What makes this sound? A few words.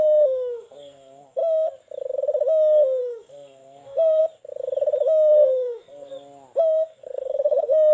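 dove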